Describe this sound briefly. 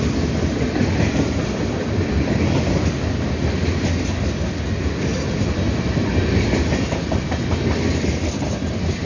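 Freight cars of a CN manifest train rolling past at speed: a steady, loud rumble of steel wheels on the rails with a clickety-clack rhythm.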